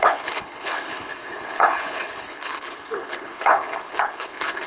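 Kitchen knife slicing a zucchini, the blade knocking on a wooden cutting board: three sharp knocks a second and a half to two seconds apart, with a couple of fainter ticks between.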